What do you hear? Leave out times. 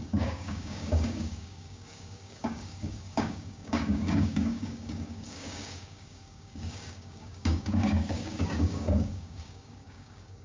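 A spatula scraping and stirring food in a nonstick frying pan in irregular strokes, over a faint sizzle of frying. The food is not yet cooked through.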